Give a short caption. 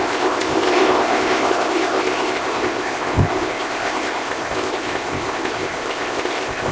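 Steady rain falling, a dense even hiss.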